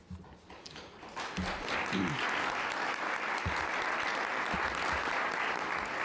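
Audience applauding: scattered claps build over the first second and a half into steady applause from a room full of people.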